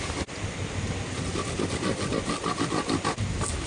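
Paintbrush strokes on a fibreglass surfboard: a quick run of short brushing swishes as paint is laid along the board's rim, over a low steady background hum.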